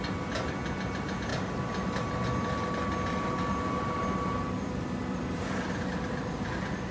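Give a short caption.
Horizontal hydraulic baler running: a steady hum with several held tones from its hydraulic power unit.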